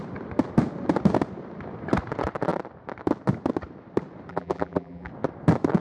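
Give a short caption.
Aerial fireworks display: shells bursting one after another.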